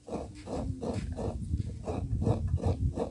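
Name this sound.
coconut squeezing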